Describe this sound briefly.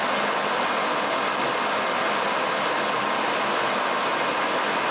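American Pacemaker engine lathe rough-cutting a spinning steel disc with a carbide insert, the tool feeding in across the face and throwing off chips.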